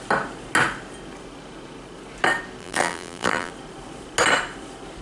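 A tiny chicken egg tapped against the rim of a white ceramic bowl to crack it open: six sharp, unevenly spaced taps.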